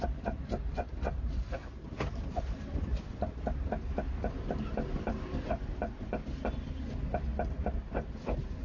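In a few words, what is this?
cleaver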